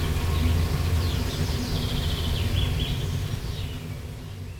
Hvězda early spring morning
at 5 AM in the park Hvezda, with birds and distant airplane